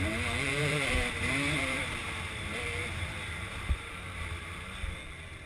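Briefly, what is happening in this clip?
Kawasaki KDX200 two-stroke single-cylinder dirt bike engine, ridden off-road, its revs rising and falling constantly as the throttle is worked on a rocky trail.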